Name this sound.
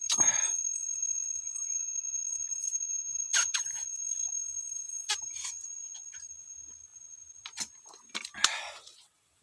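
cicada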